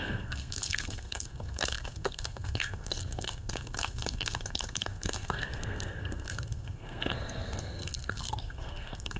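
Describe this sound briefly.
ASMR ear-eating mouth sounds pressed right against the silicone ear of a 3Dio binaural microphone: a dense, irregular run of sharp, wet clicks and crackles that come in clusters.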